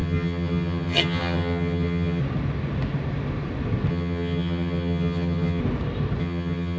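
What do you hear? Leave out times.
Street traffic heard while riding through a busy city street: a steady low engine hum with road noise.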